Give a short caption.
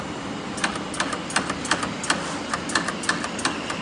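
CNC oscillating knife cutting machine running.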